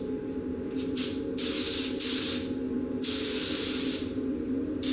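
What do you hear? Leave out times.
Compressed-air paint spray gun hissing in bursts as the trigger is pulled, laying clear coat on a car roof.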